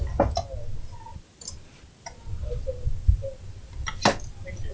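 Clicks and knocks of a desktop PC power supply's sheet-metal case being handled and its cover moved, with low handling rumble between them and one sharp click about three and a half seconds in that is the loudest.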